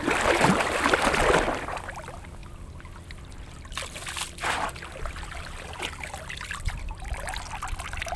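Pond water and mud sloshing and trickling as a long-handled mesh scoop net is dragged through a shallow muddy pond and drains, with a loud splashing surge about half a second in and a couple of shorter splashes later.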